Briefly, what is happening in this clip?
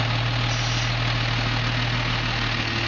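Diesel engine of a Peterbilt 320 garbage truck with a McNeilus Autoreach side-loader, running steadily at the curb.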